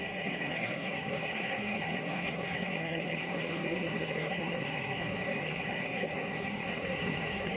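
John Deere 1025R compact tractor's three-cylinder diesel engine running steadily while it drives the loader hydraulics to pull the 120R loader onto its mounts.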